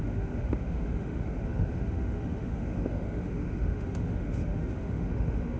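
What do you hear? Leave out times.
Steady low background rumble.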